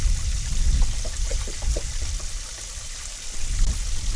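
Water lapping and gurgling against the boat's hull, over a heavy, steady low rumble.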